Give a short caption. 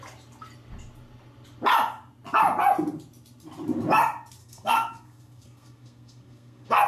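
A dog barking.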